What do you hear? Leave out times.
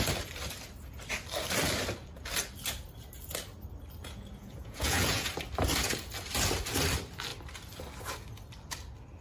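Steel martial-arts chain whip being swung and spun.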